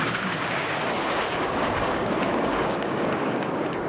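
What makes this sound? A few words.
aircraft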